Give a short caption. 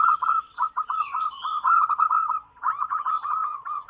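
Zebra dove (perkutut) singing.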